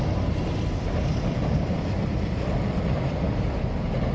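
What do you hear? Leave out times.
Freight train of autorack cars rolling across a steel deck-truss railway bridge: a loud, steady rumble of wheels on rail and bridge.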